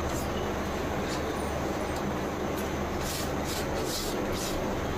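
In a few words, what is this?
batter spreading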